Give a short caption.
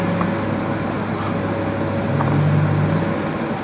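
Steady low machine drone with several held tones.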